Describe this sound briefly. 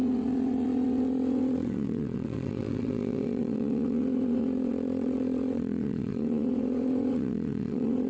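Yamaha NMAX 155 scooter's single-cylinder four-stroke engine revved hard through an aftermarket racing exhaust, a stainless muffler with a starfruit-type baffle and no dB killer.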